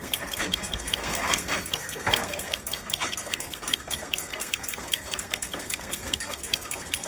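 The escapement of a 1926 Chelsea ship's bell clock ticking faintly, in quick, even ticks. The balance wheel is swinging at close to 360 degrees of amplitude, a lively action now that excess oil has been removed from the pallet fork.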